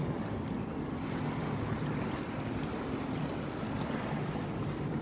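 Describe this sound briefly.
Steady ambience of shallow water lapping, with wind, under a faint steady low hum.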